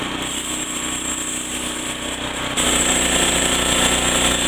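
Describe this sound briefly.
Woodland Mills HM126 portable bandsaw sawmill: its engine runs steadily.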